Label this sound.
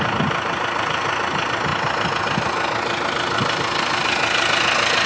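tractor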